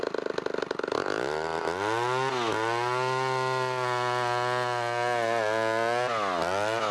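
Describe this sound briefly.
1964 Homelite Super XL 58cc two-stroke chainsaw with a straight-stack exhaust, bucking a log. The engine pitch sags several times as the chain bites into the wood and climbs back each time, and between cuts it holds steady at high revs.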